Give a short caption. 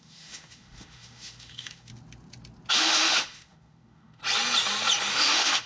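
Powered grease gun's motor running in three bursts, pumping grease into a compact tractor's drive shaft U-joint through its zerk fitting.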